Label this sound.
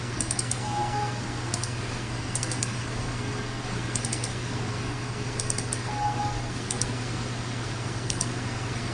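computer keyboard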